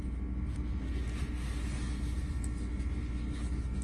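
Steady low machine hum with a constant drone. Faint rustles and light clicks from fabric being folded and pressed by hand.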